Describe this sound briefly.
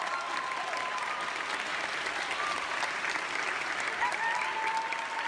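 A large audience applauding, with a few voices calling out over the clapping.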